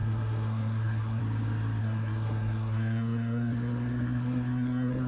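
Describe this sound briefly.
Boat's outboard motor running at speed. Its engine note climbs slowly.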